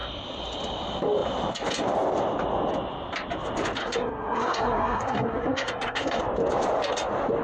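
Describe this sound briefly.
Irregular metal clanks and knocks of hand work on a truck in a shop, over a steady high-pitched hum.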